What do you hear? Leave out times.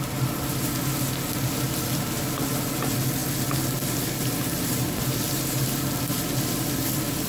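Onion, garlic, ginger and curry leaves sizzling in hot oil in a non-stick pan while being stirred with a wooden spatula, with light scattered clicks from the spatula on the pan. A steady low hum runs underneath.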